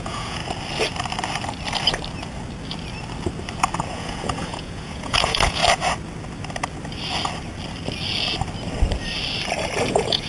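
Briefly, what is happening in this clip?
Handling sounds of fly fishing from a plastic kayak while a small bluegill is played in: rustling of fly line stripped by hand, small clicks of the rod and reel, and light water sloshing. A brief cluster of sharp knocks.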